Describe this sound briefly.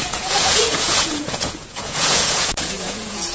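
Freshly cut leafy fodder branches rustling as an armful is gathered from a pile and carried, in about three separate swishes of leaves.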